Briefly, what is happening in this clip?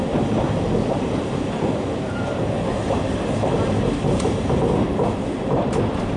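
Running noise inside a KiHa 48 diesel railcar, heard from a seat by the window.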